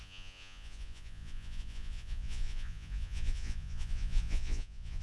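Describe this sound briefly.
Wind buffeting the microphone of a mountain bike riding fast down a gravel path, with constant clicking and rattling from the bike and the tyres on the gravel.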